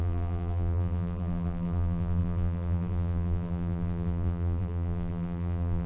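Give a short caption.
Inside the cab of a 2016 Kenworth T680 semi cruising on the highway: its Paccar MX13 diesel runs at a steady low drone, mixed with tyre and road noise.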